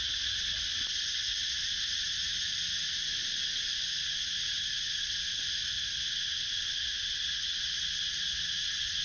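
Steady, unbroken chorus of insects, a shrill buzzing drone that holds the same level throughout.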